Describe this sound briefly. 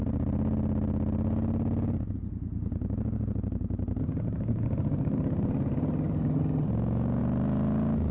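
Triumph Scrambler 1200 XC's 1200 cc parallel-twin engine heard while riding in city traffic. It pulls up in pitch several times as the bike accelerates, with brief dips in between as the rider shifts gear, and spells of steadier running.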